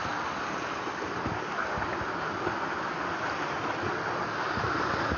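Small waterfall splashing over rocks: a steady rush of falling water close to the microphone, with scattered low thumps.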